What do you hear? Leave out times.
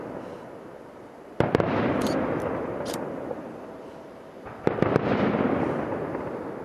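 Aerial fireworks shells bursting one after another, about ten in all.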